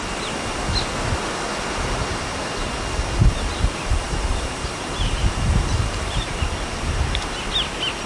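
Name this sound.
outdoor ambience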